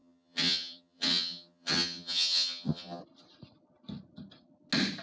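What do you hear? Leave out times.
Forged tomahawk chopping into a wooden 2x4.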